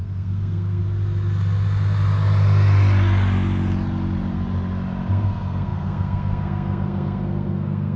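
Motor vehicle engine running steadily. A swell of noise rises to a peak about two and a half seconds in and then fades.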